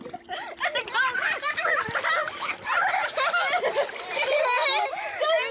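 Children's high voices talking and calling out while they play in a pool, with some water splashing.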